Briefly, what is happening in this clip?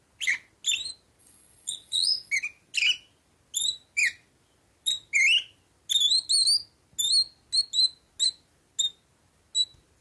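Bourke's parakeet calls.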